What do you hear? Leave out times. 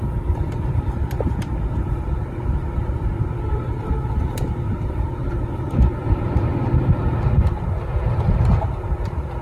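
Small plastic clicks and taps as fingers work a thin LED light strip into the gap in a car's centre-console trim, over a steady low rumble in the car cabin.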